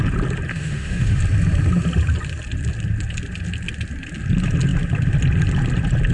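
Scuba diver's exhaled regulator bubbles, heard as a muffled low rumble through the underwater camera, in two long surges with a pause between. Faint clicks and crackle from the water run underneath.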